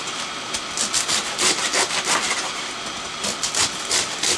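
Kitchen knife shredding a head of green cabbage on a plastic cutting board: a run of crisp, rasping slicing strokes at an uneven pace.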